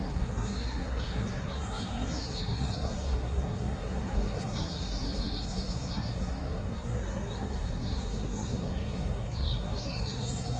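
Budgerigars chirping: a continuous stream of short, high, falling chirps, over a low steady hum.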